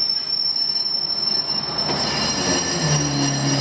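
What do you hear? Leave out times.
Red single-car diesel railcar pulling into the platform while braking, with a steady high squeal throughout.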